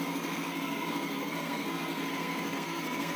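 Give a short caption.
Two-cylinder V-type reciprocating air compressor pump, belt-driven by a 2 HP single-phase electric motor on a 200-litre tank, running steadily and pumping air.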